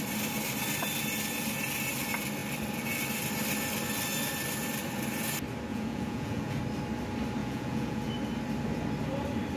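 Bandsaw mill running steadily: a loud mechanical din with a bright hiss and a few steady tones. A little over halfway through, the high hiss cuts off abruptly and a lower machine drone carries on.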